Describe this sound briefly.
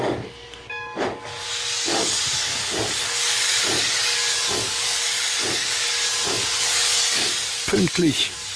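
Steam locomotive No. 18, a 1914 Baldwin, starting away with its train: a loud hiss of steam from the open cylinder cocks.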